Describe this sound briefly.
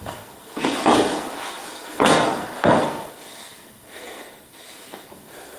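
Grappling dummy slammed down onto the floor.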